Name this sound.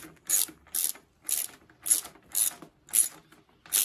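ratchet wrench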